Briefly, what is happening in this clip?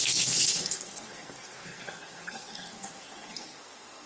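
Scrubbing of a small stainless steel tool with a Scotch-Brite scouring pad, ending in a short run of rapid back-and-forth strokes.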